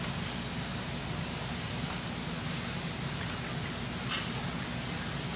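Steady background hiss with a low hum underneath, and one faint tick a little over halfway through.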